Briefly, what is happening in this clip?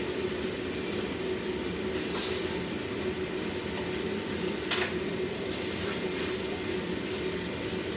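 Steady roar of a commercial kitchen's gas wok range, with scattered sharp clanks of metal ladles and utensils against woks and pots.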